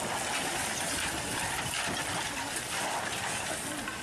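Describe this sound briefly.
Steady rushing, crackling din of old buildings' earthen walls and roof tiles crumbling and sliding down under strong earthquake shaking.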